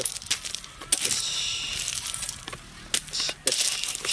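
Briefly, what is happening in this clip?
Gravel crunching and clinking as a baby elephant's trunk and feet shift over loose stones, with a couple of brief low voice-like sounds.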